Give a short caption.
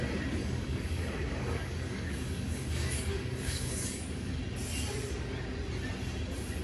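BNSF covered hopper cars of a grain train rolling past close by: a steady rumble of steel wheels on rail.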